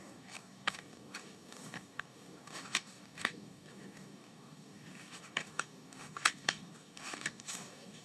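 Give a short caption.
Pages of a paperback cookbook being leafed through and handled: faint, irregular paper rustles and flicks with scattered sharper snaps.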